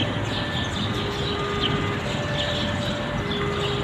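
Small birds chirping over and over above a steady low rumble, with a few thin whistled notes that come and go.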